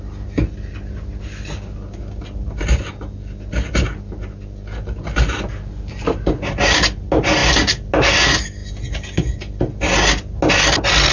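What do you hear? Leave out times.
Sandpaper rubbing on a wooden hammer handle made from an old broom handle, sanded by hand. It starts as separate scratchy strokes.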